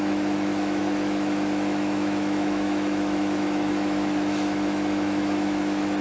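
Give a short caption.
Reef aquarium equipment running: a steady electrical hum over an even hiss of moving water.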